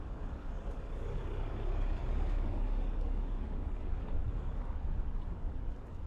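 A van driving past close by, its engine and tyre noise swelling to a peak about three and a half to four and a half seconds in, then easing off, over a steady low buffeting of wind on the microphone.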